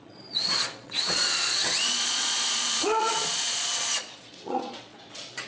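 Cordless drill/driver backing a screw out of the oven's bottom trim: a short burst of the motor, then about three seconds of running, its whine climbing as it speeds up.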